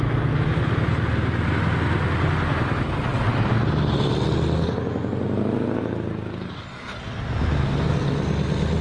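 Diesel engine of a Scania truck pulling a bulk tanker trailer, running steadily as it drives along the road. The sound eases off briefly about six and a half seconds in, then picks up again.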